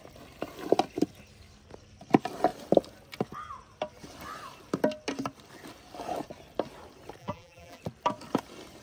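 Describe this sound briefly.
Goat or cow trotters being fried in spice paste in a pot: a spoon stirring them, knocking and scraping against the pot in irregular clinks, over a low sizzle.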